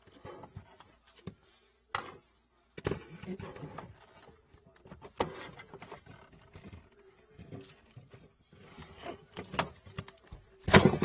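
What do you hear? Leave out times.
Long-nosed pliers clinking, scraping and knocking against the metal of a floor drain as a sink blockage is grabbed and pulled out bit by bit. Irregular clicks and rattles.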